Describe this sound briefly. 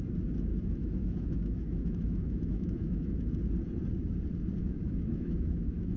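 Boeing 737-800's CFM56 turbofan engines at takeoff thrust during the takeoff roll, heard from inside the cabin behind the wing: a steady, loud, deep roar.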